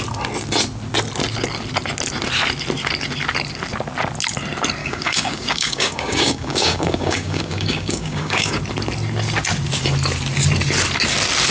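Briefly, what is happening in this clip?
A person chewing and biting food close to the microphone, with many sharp crunches and clicks.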